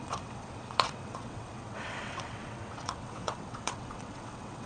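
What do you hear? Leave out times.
Pitbull puppy chewing a dried pig ear.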